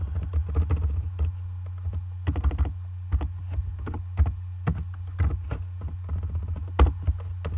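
Typing on a computer keyboard: irregular key clicks, singly and in short quick runs, over a steady low hum.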